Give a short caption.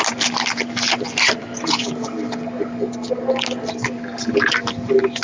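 Hands handling a trading card and clear plastic: light clicks and scratchy rustles.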